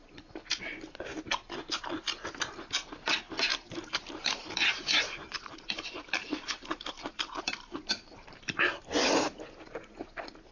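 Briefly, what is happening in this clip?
Close-miked eating: steady chewing with wet smacks and clicks, broken by a few louder noodle slurps.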